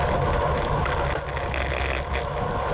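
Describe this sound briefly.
Wind rushing over the microphone of a camera on a road bike at about 40 km/h, mixed with road tyre noise.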